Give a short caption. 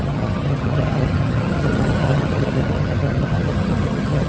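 JCB TM310S pivot-steer loader's diesel engine running under load, with a deep steady hum as the bucket is pushed into a pile of beet and lifted.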